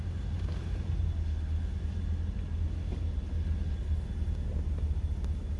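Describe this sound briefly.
Off-road vehicle driving on a trail: a steady low engine and road rumble, with a few faint clicks and knocks.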